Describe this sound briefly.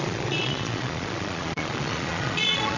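Dense scooter and motorcycle traffic passing close by, a steady mix of small engines running.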